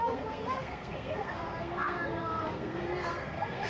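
Background chatter of children's voices, several talking and calling over one another.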